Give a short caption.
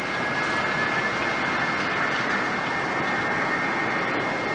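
Airbus A330-300 jet engines spooling up to takeoff thrust.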